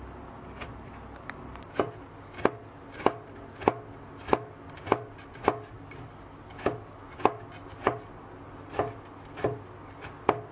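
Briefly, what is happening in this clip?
Kitchen knife chopping candied winter melon on a plastic cutting board.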